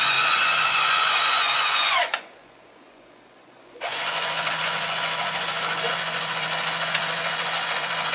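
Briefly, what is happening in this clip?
LEGO Power Functions electric motor driving the model's winch, a steady geared whine.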